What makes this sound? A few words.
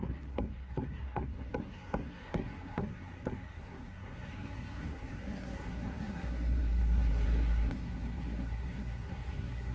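cleaver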